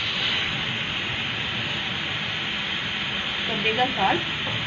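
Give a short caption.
Chopped onions and green chillies sizzling steadily in hot oil in a frying pan.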